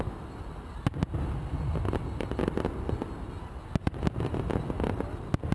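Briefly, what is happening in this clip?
Aerial fireworks shells bursting.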